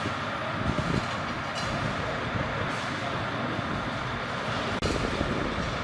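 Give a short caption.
Heavy truck running close by.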